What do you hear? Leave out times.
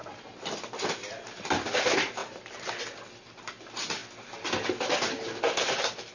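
Guinea pigs scurrying and hopping around a pen, making irregular pattering scuffles and light thumps on its padded floor.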